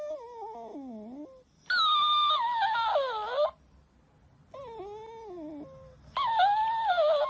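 Dog whining in four long, wavering calls that slide down in pitch, with short gaps between them; the second and fourth calls are louder.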